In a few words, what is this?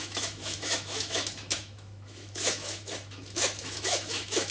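hacksaw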